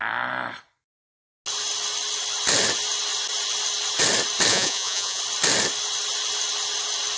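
Electric drill whirring steadily from about one and a half seconds in, swelling louder briefly four times. Before it comes a short pitched sound, with silence on either side.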